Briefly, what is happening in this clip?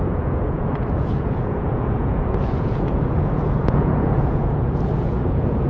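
Steady wind rumble on the microphone.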